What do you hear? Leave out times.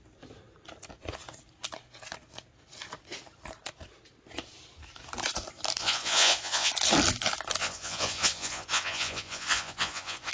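A trading-card pack wrapper from a 2022 Topps Finest Star Wars box being crinkled and torn open. Light clicks and taps of cards being handled come first.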